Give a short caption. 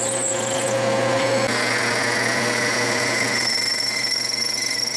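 Metal lathe running while a twist drill in the tailstock chuck bores into a spinning cast-iron wing nut, over a steady motor hum.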